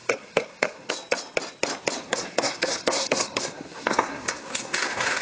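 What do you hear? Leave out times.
A hammer driving a nail into a pine board.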